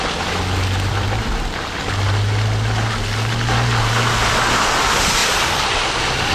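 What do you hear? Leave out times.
Off-road vehicle driving over wet mud and shallow water: a low engine hum under a steady rush of tyre and wind noise on a microphone mounted by the wheel.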